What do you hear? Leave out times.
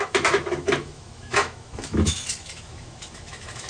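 Scattered clinks and clatter of metal hand tools and hardware being handled while wiring is taken apart, over a steady low hum.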